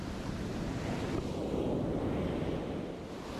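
Rough surf breaking and washing up the beach in a continuous rush, with wind buffeting the microphone.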